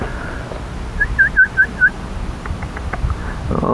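A person whistling five short, quick notes in a row, each dipping and rising in pitch, a little over a second in.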